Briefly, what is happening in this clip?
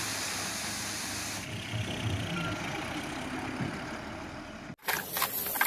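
Diesel dump truck engine running while the tipper bed is raised to unload its soil.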